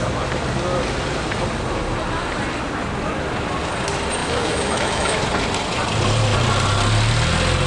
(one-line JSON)
{"title": "Berlin: Vermessungspunkt Maybachufer / Bürknerstraße - Klangvermessung Kreuzkölln ::: 27.06.2010 ::: 01:31", "date": "2010-06-27 01:31:00", "latitude": "52.49", "longitude": "13.43", "altitude": "39", "timezone": "Europe/Berlin"}